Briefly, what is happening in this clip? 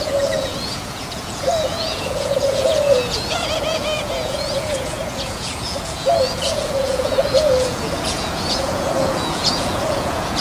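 Doves cooing in repeated low phrases, with smaller birds chirping sharply and briefly above them.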